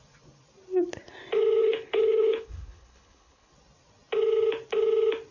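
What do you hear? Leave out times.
Phone ringback tone played through a handset's speaker.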